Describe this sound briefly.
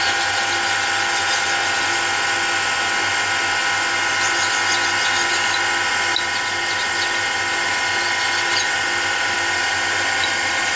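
Surface grinder motor running with a steady whine. A few sharp clicks come from steel clamp jaws being handled and set down.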